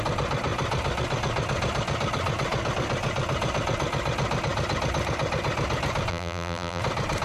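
Small motor of an outrigger fishing boat running steadily at trolling speed, with a fast, even chugging beat.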